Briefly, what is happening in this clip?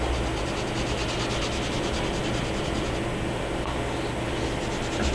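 Graphite pencil scratching faintly across paper in hatching strokes, shading the dark areas of a sketch.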